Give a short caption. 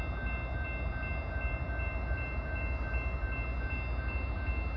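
Diesel freight locomotive's air horn sounding a chord.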